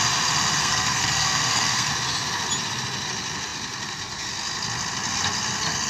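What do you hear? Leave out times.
Heavy tipper truck driving slowly over rough ground: diesel engine running steadily under road and body noise.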